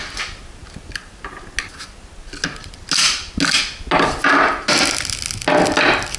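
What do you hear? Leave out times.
Hand work on a resin-cast wooden block: short irregular scraping and cutting strokes of a utility knife on the resin and mould.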